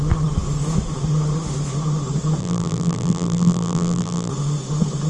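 Insects buzzing: a steady, slightly wavering low drone with a fainter high hiss behind it.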